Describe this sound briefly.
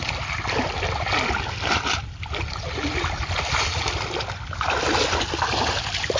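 Pond water splashing and dripping as a cast net is worked and hauled through the shallows.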